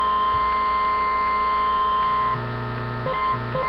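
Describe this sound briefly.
A steady electrical hum.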